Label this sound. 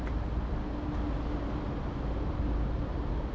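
traffic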